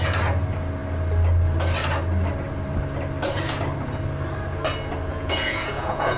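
Metal spatula scraping and knocking against a metal kadhai while stirring potato and pointed gourd pieces as they fry in masala, a scrape or clink about every second.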